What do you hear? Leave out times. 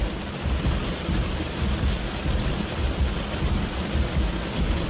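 Heavy rain pouring down in a storm, a dense steady hiss with a low, uneven rumble underneath.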